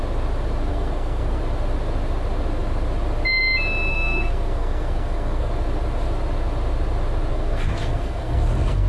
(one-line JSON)
{"title": "berlin, in the bus, station lindenstraße", "date": "2009-05-11 09:46:00", "description": "inside a city bus - automatic female voice station announcement of the next station stop\nsoundmap d: social ambiences/ listen to the people - in & outdoor nearfield recordings", "latitude": "52.51", "longitude": "13.40", "altitude": "36", "timezone": "GMT+1"}